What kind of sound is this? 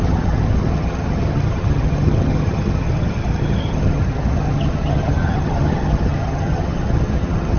Soundscapes > Other
250801 041552 PH Early morning in a calm Filipino suburb
Early morning atmosphere in a calm Filipino suburban area, with fog horn. I made this recording at about 4:15AM, from the terrace of a house located at Santa Monica Heights, which is a costal residential area near Calapan city (oriental Mindoro, Philippines). One can hear the early morning atmosphere of this place, with some crickets and other insects chirping, as well as very distant roosters, fishermen’s motorboats, machineries, dog barking, and more. At #0:28, one can hear the fog horn of a ship leaving the harbour of the city. Recorded in August 2025 with a Zoom H5studio (built-in XY microphones). Fade in/out applied in Audacity.
fog-horn, field-recording, dog, rooster, chirping, suburban, Philippines, chirp, insects, chirrup, dogs, motorboat, Calapan-city, motorboats, roosters, barking, ambience, atmosphere